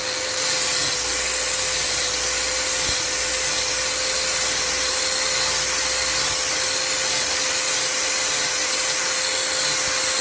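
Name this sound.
angle grinder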